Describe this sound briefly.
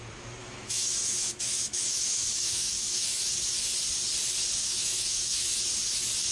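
HVLP paint spray gun spraying basecoat onto a car door. Three short trigger pulls of hissing air and paint come first.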